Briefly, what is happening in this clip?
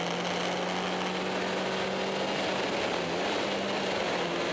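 Caterham sports car engine running hard on track. Its pitch climbs steadily and drops back at each of several upshifts.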